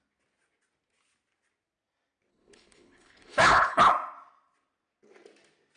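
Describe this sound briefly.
West Highland white terrier barking.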